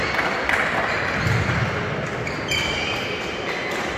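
Echoing badminton hall noise: shuttlecocks hit on nearby courts and court shoes squeaking on the floor, with one sharp high squeak about two and a half seconds in.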